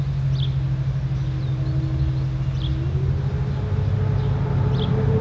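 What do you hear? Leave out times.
A motor running steadily.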